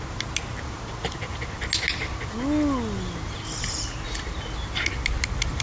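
A dog-training clicker clicked twice in quick succession, the sharpest sound, with a run of lighter clicks later on; a short voiced note rises and falls once in between.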